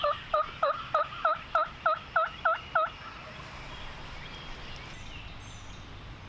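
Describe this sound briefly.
Turkey yelping.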